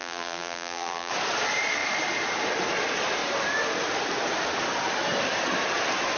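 Steady rushing water noise of an indoor swimming pool, with faint voices in the background.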